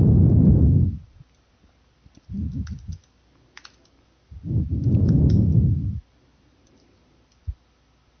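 Computer keyboard keys clicking sparsely as a terminal command is typed, with two low rushing swells, each about a second and a half long, at the start and about five seconds in.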